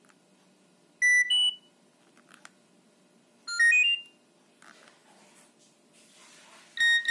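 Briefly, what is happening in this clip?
Nokia 3230 mobile phone playing its built-in SMS message alert tones one after another as the tone list is scrolled: four short jingles of a few quick notes each.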